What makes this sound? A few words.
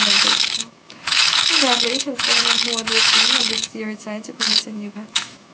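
chip click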